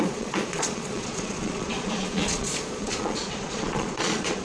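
Hands handling a coiled extension cord and its hook-and-loop strap: soft rustling with a few light clicks and knocks.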